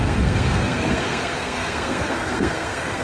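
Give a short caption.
Passenger train rolling past along the platform.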